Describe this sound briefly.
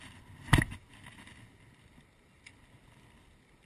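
Fishing rod and reel handling noise while a lure is retrieved.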